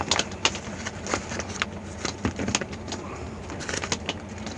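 Plastic resealable bag being handled while bracelets are put back inside: irregular light clicks, ticks and crinkles.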